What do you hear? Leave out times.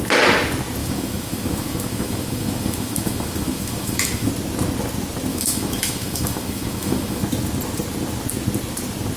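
Split logs burning in an open fireplace.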